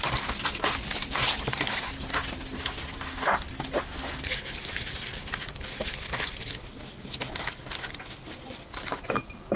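Raw chicken pieces being cut and handled in marinade: scattered wet crackles and short clicks, with one sharp click about three and a half seconds in and a few more clicks near the end.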